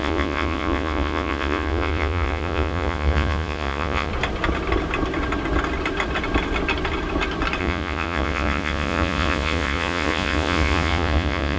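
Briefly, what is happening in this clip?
Traditional Nepali water mill (ghatta) running: steady rushing water with a continuous rapid rattle of clicks from the turning millstone and its grain feed.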